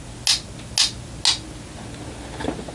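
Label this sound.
paintbrush tap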